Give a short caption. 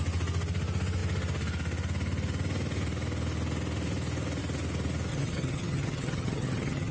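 Vehicle engine running steadily under way with a low, even drone, heard from on board.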